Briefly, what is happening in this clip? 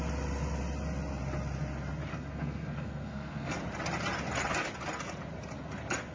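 Sany SY60C mini excavator's diesel engine running steadily.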